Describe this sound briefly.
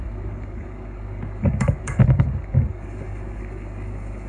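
Steady low machine hum of room tone.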